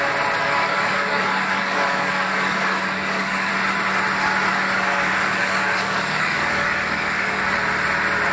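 John Deere 2755 tractor's diesel engine running steadily under load, with the PTO-driven forage harvester chopping dried corn stalks, a continuous drone and whir.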